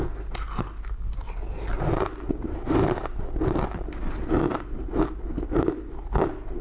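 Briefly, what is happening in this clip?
Close-miked crunching of crushed coloured ice being bitten and chewed.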